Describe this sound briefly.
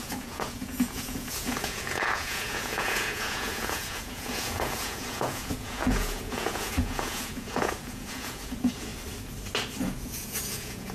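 A molded cup of pressed baking soda being crushed and crumbled between the fingers: irregular crunches and crackles, with a few louder snaps, about four in all.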